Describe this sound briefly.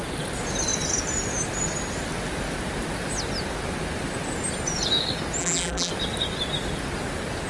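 River water running steadily over a stony bed, with short high bird chirps scattered through it.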